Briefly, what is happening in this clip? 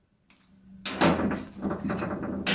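Hand screwdriver with a socket bit tightening the bolts of an aluminium wheel-hub plate.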